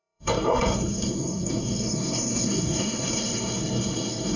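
Skillet handled over an electric hot plate: a light knock about half a second in and a louder clank near the end, over a faint steady hum.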